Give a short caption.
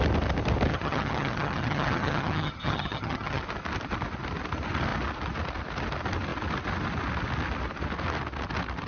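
Heavy wind rush on the microphone from a Yamaha MT-15 motorcycle riding at speed, with a faint steady engine note underneath.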